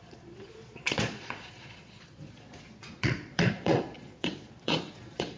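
Metal fork tapping and scraping against a bowl while twirling noodles: a single sharp click about half a second in, then a run of about seven quick clicks over the last three seconds.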